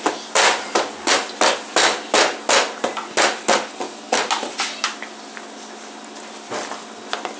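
A toddler's hands slapping a plastic high-chair tray and the plastic dishes on it, about three slaps a second, dying away after about five seconds with a couple of faint pats near the end.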